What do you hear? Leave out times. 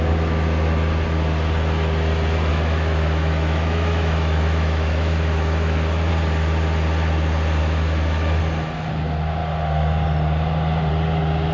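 Bobcat 773 skid-steer loader's diesel engine running under way.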